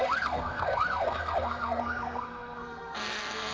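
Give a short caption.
Fire apparatus siren yelping fast throughout.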